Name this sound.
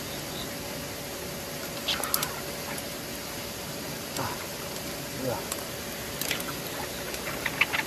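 fishing line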